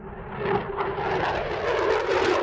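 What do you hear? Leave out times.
F-16 Fighting Falcon's single jet engine as the fighter flies past.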